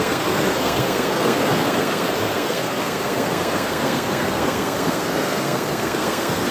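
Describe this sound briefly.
Swollen floodwater rushing and churning through a concrete sluice channel, a steady, unbroken rush of water.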